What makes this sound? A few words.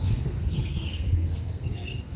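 rooster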